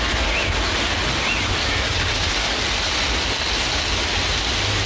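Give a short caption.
Garden hose spray nozzle hissing as water sprays onto the plants.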